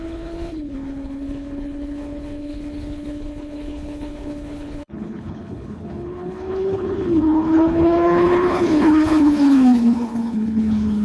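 Kawasaki Z900 inline-four motorcycle engine under way: steady cruising revs, then after a brief break the revs climb hard, dip at a gear change, climb again, and fall away as the throttle is closed.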